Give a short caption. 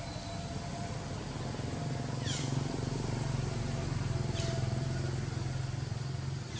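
Steady low engine-like rumble.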